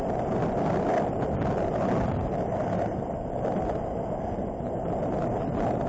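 Steady wind rush on a helmet-mounted microphone while being towed at speed on a plastic sled, mixed with the sled's hull sliding over snow and ice.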